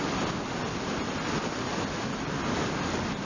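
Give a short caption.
Steady rush of wind buffeting the rider's microphone on a moving motorcycle, with the Suzuki GSX-8S's 776cc parallel-twin engine running underneath.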